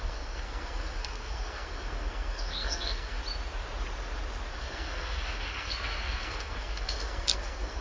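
Outdoor ambience: a steady low rumble and hiss, with faint high bird chirps in short runs near the start, about a third of the way through and again past two-thirds through.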